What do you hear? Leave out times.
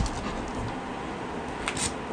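Light handling noises: a few soft clicks and rustles as soil seedling plugs are pressed into a plastic 3D-printed holder, over a low steady room hum.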